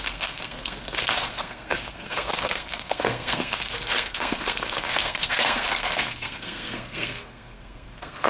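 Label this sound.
plastic mailer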